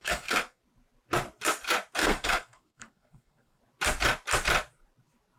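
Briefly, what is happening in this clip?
Keys striking on a Clover 810S manual typewriter: about fifteen sharp typebar clacks in four short, uneven bursts with pauses between, the pace of slow, hesitant typing.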